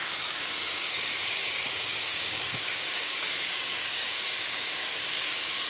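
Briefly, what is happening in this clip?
OHJUMP T9 brushless high-speed hair dryer with its diffuser fitted, running steadily and blowing air with a continuous high hiss that shifts a little as the dryer is moved around the head.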